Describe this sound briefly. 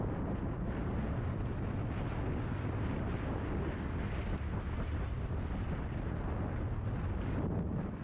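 Cruiser motorcycle engine running steadily at highway cruising speed under heavy wind noise on the microphone.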